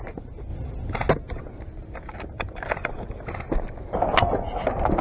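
Footsteps crunching on loose gravel and rocks with gear rattling, and two sharp cracks, about a second in and about four seconds in.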